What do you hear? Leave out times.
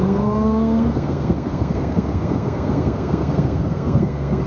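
Small boat's engine running under way, with wind buffeting the microphone and a steady rush of noise.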